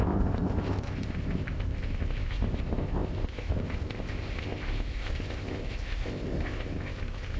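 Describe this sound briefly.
Wind buffeting the action camera's microphone as a mountain bike rolls down rocky desert trail, with the knobby tyres crunching over loose gravel and the bike rattling continuously.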